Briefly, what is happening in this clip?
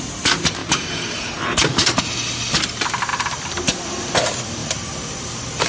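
Automatic doypack pouch-packing machine running: a stream of sharp pneumatic clicks and short air hisses as its cylinders and grippers cycle.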